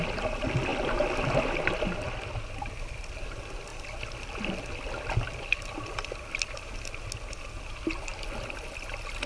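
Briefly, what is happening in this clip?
Muffled underwater sound picked up by a submerged camera: water moving and gurgling irregularly over a steady low rumble.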